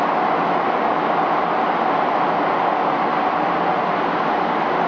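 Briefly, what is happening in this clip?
Docklands Light Railway train running at steady speed through a tunnel, heard from inside the carriage as a loud, even rumble of wheels and motors.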